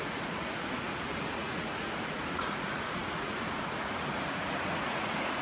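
Steady rush of a high, fast-flowing river.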